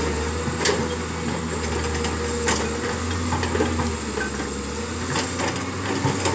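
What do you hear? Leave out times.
Komatsu hydraulic excavator's diesel engine running with a steady drone and a high whine.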